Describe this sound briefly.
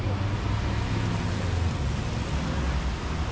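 Steady street traffic noise: a low rumble with an even hiss over it.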